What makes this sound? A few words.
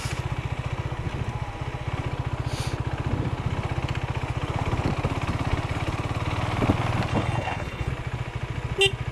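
motorcycle engine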